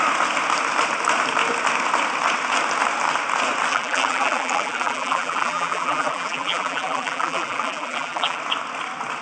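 Audience applauding, the applause slowly dying away.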